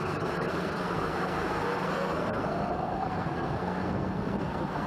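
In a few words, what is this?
go-kart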